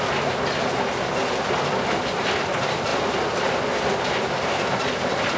Coal supply on a conveyor belt. Please write in the comments where you used this sound. Thanks!